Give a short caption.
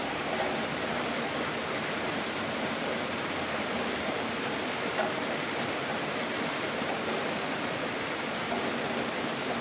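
Steady heavy rain falling, an even dense hiss, with a few louder single drop impacts standing out.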